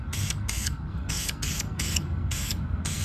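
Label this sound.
spray can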